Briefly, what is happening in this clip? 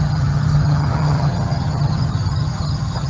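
Insects chirring steadily in a high, evenly pulsing drone over a low steady rumble.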